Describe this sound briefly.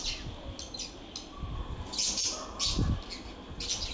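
Pet budgerigars chirping and chattering in a cage: many short, sharp high chirps in quick irregular succession, mixed with some lower warbling.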